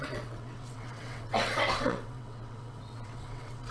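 A person coughs once, a short rough burst about one and a half seconds in. A couple of light clicks follow near the end, over a steady low hum.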